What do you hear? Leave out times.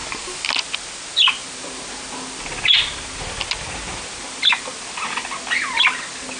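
Pet budgerigars chirping and chattering in short, sharp calls at irregular intervals, a few of them louder.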